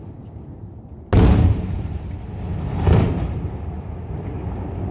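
Two aerial fireworks shells bursting, the first about one and a half seconds in and the second about three seconds in, each a sharp bang trailing into a low rumbling echo; the first is the louder.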